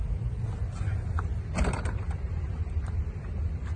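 A vehicle engine idling with a low, steady rumble, with one short clatter about two seconds in.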